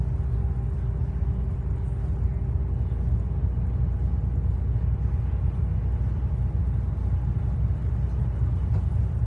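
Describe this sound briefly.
Cabin noise of a bus at steady cruise: its Cummins ISL straight-six diesel running under a steady low rumble with a faint steady hum.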